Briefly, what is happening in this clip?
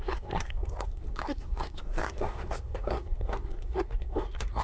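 Close-miked chewing and crunching of spicy chicken feet, a dense run of sharp clicks and crackles from bitten skin and cartilage that keeps up without pause.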